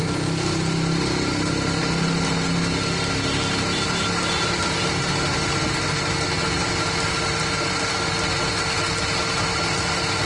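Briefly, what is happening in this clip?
Electric motor of a small wood lathe running steadily, spinning a turned wooden bed leg while it is hand-polished.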